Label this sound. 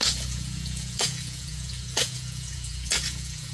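hoe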